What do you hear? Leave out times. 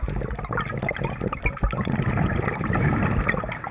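Scuba diver breathing through a regulator, heard underwater.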